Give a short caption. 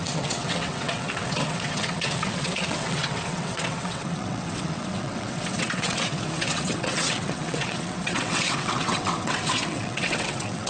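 Cut raw crabs being tossed and rubbed with thick chili seasoning by a gloved hand in a metal bowl: shells clicking and crackling against each other and the bowl, with wet squelches. A steady low hum runs underneath.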